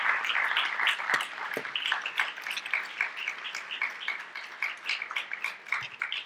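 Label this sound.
audience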